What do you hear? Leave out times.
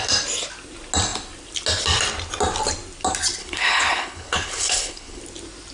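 A metal fork and spoon clinking and scraping against a white ceramic bowl as they cut into bakso meatballs and lift noodles.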